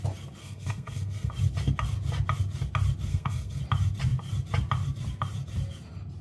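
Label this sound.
rolling pin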